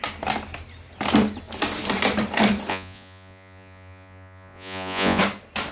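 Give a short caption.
Cardboard toy boxes and plastic-packaged action figures being handled and set down: irregular sharp knocks and clicks.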